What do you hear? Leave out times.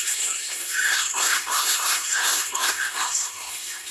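Black-crowned night heron nestlings begging at the nest.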